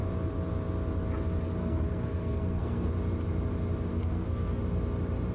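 Steady low electrical hum of the crepe vending machine's cooling unit, with a couple of faint ticks near the middle.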